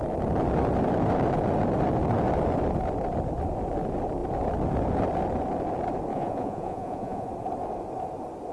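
Wind rushing over a moving camera's microphone during a snowboard descent: a loud, steady, rumbling noise with no clear pitch.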